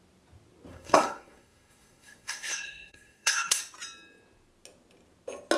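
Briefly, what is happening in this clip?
Ceiling fan parts handled during assembly: the plastic covers and the metal downrod knock and clink together, some clinks ringing briefly.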